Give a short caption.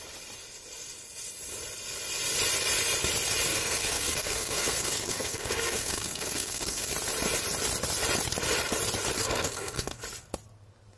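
Garden firework fountains spraying sparks with a steady hiss.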